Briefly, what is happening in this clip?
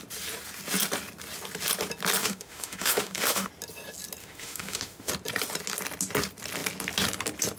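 Hands kneading and squeezing a large mass of fluffy slime in a glass bowl, giving dense crackling and popping.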